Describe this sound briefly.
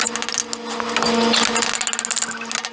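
Sharp metallic clicks and clinks in quick clusters: hand tools picking and tapping at the crankshaft key on a GM 3400 V6 to work it out.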